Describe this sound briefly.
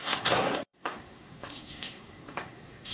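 Scattered light clicks, taps and rustles of vegetables being handled and trimmed with a knife on a wooden cutting board.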